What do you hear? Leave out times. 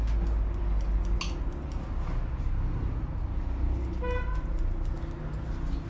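Street traffic rumbling steadily in the background.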